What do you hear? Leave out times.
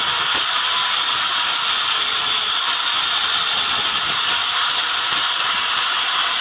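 Angle grinder running steadily with an abrasive disc against a rusty razor blade: an even abrasive hiss over a constant motor whine.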